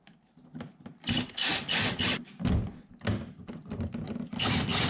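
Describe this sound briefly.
Hard plastic and rubber rubbing and scraping together in a run of short, rough bursts as a rubber air dam is pushed and worked into place against a car's plastic front undertray.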